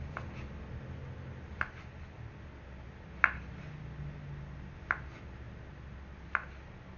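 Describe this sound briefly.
Kitchen knife slicing a block of tempeh thin on a wooden cutting board, the blade knocking the board as each slice goes through.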